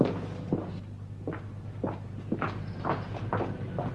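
Footsteps on a hard surface: a series of uneven, separate steps.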